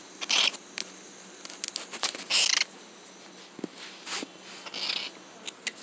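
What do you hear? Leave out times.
Cockatiel hissing in several short bursts.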